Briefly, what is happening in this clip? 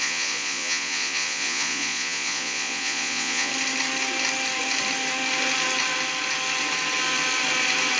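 Sujata Powermatic Plus mixer grinder running flat out, grinding whole garam masala spices into powder in its steel grinder jar. It makes a loud, steady motor noise.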